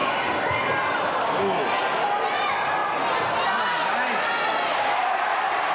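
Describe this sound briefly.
Spectators chattering in a gymnasium during a basketball game, with a basketball bouncing on the hardwood floor now and then.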